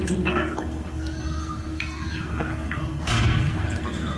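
Jet fuel being poured from a glass measuring cup into a hydrometer cylinder, trickling and dripping, with a few light clicks and a knock past the middle, over a steady low hum.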